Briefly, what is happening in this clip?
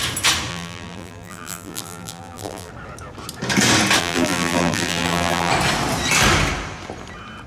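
Metal security gates of a prison sliding and clanging.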